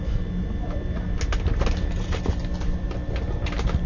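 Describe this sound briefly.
A baby biting and chewing a raw bitter gourd (ampalaya): scattered small clicks and smacks of mouth and teeth on the gourd's bumpy skin.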